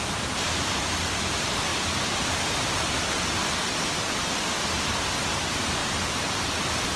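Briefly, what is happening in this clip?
Senrigataki waterfall's falling water making a steady, unbroken rush.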